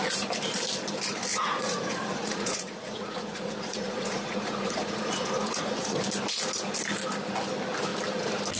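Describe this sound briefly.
Doi fuchka (dahi puri) being eaten: crisp puri shells filled with yogurt crunching, with wet, squishy chewing. Sharp little crunches come often and irregularly.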